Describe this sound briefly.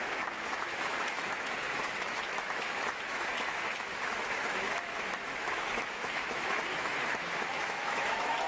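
Theatre audience applauding steadily, a dense sustained ovation.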